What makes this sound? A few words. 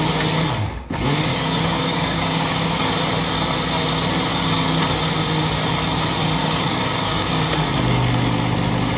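mixer grinder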